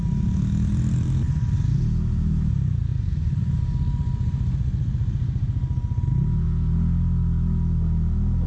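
Motor scooter engine and its aftermarket exhaust pipe, heard from the rider's seat while under way. The engine note wanders as the bike pulls off and picks up speed, then holds a steadier pitch from about six and a half seconds in.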